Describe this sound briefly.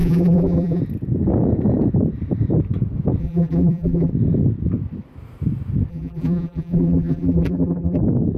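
Wind buffeting the microphone of a camera carried on a moving bicycle, a loud uneven low rumble.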